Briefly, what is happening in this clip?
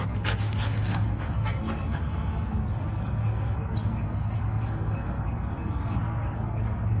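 Golden retriever puppy and adult golden retriever playing in grass: soft dog whimpers and yips with rustling and scuffling, over a steady low hum.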